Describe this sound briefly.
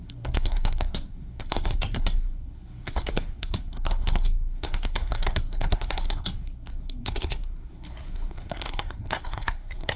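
Fingers typing quickly on a backlit computer keyboard.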